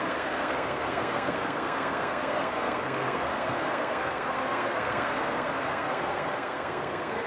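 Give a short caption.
Lionel O-gauge toy trains running on metal track, a steady rolling noise of their motors and wheels.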